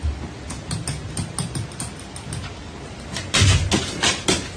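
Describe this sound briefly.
Carrion crow's claws clicking on a wooden floor as it walks and hops.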